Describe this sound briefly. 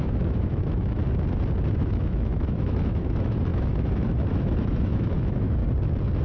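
Rans Coyote light aircraft in cruising flight: a steady engine and propeller drone under heavy wind rush on an outside-mounted camera microphone.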